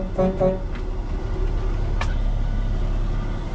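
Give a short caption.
Peterbilt 389X heavy tow truck's diesel engine running steadily, heard from inside the cab.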